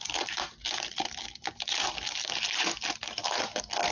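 Crinkly wrapper of a Donruss football card pack being torn open and crumpled by hand: a dense run of crackling and tearing that stops near the end.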